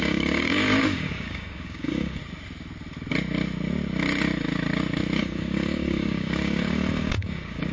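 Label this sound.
dirt bike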